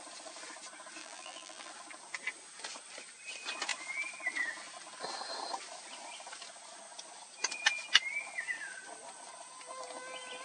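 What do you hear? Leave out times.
Forest ambience.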